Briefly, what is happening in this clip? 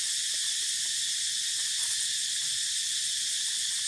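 A steady, loud chorus of insects, a high dense drone, with faint scattered crackles of dry leaves as monkeys move over the leaf litter.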